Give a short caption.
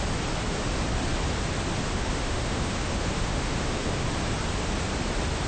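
Steady, even hiss of pink noise spread across all pitches, with no change in level or character.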